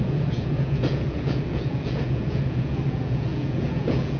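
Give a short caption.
Heritage diesel train running along the line, heard from on board: a steady low drone with scattered clicks and knocks from the wheels on the track.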